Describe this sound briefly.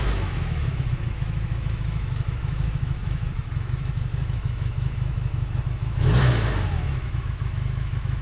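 Honda CB250 motorcycle engine idling.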